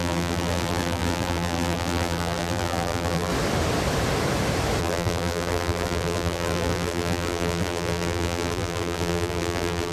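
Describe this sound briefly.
A large waterfall in full flow: a steady, loud rush of falling water.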